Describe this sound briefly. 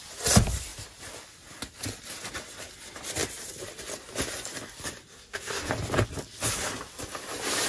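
Camping gear being unpacked by hand: nylon stuff sacks and dry bags rustling and being set down on a wooden sleeping platform, with a few louder thumps.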